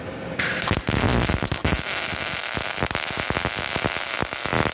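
MIG welding arc on galvanized steel that has been ground clean, from a Multipro MIG 160A SC welder. The arc strikes about half a second in with a burst of sharp crackles, then settles into a steady hiss with scattered crackles.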